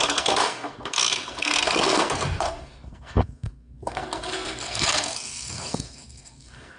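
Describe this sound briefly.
A plastic toy tower's crank mechanism being turned.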